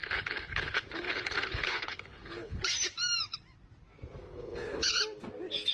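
Crinkling of a plastic treat bag, then a rubber penguin squeaky toy squeezed in quick bursts of high squeaks, about three seconds in and again near the end.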